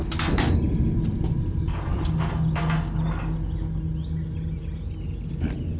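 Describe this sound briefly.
Truck engine idling steadily, with bursts of clattering and knocking as men climb into the wooden cargo bed.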